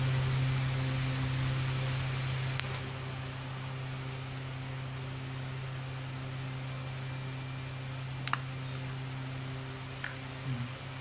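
A steady low hum, with three sharp metal clicks from a flathead screwdriver working the screws on the back plate of a Baofeng UV-82 handheld radio: about two and a half seconds in, near the middle and near the end.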